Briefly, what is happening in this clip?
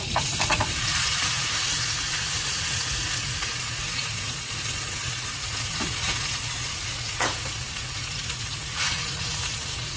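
A 40-ounce bone-in ribeye steak sizzling steadily on a stovetop grill pan as its fat melts and renders.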